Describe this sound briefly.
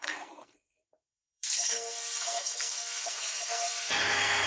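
Cordless DeWalt drill with an 8 mm bit boring a hole into a small wooden block.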